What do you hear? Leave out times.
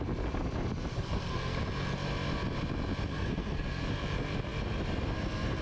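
A vehicle running steadily on the move, with wind buffeting the microphone.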